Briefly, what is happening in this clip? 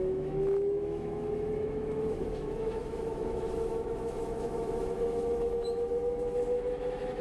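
Drivetrain whine and engine of a 2004 New Flyer D40LF bus with a Cummins ISL engine and ZF Ecomat automatic, heard from inside the cabin.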